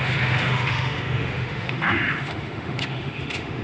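Outdoor traffic noise: a steady low hum under a hiss that swells and fades twice, with a few light clicks near the end.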